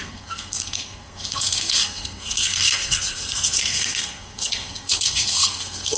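A series of short, scratchy hissing sounds as kitchen things are handled at the counter, coming in clusters through most of the stretch.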